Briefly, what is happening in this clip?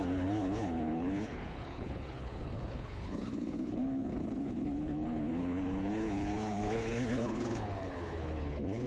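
Motocross bike engine heard from on board, repeatedly revving up and dropping back as the throttle opens and closes around the track, with brief easings of throttle between bursts.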